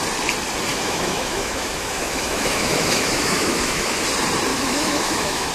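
Small sea waves washing over a flat, rocky shoreline: a steady wash of surf.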